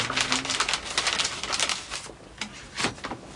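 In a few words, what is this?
paper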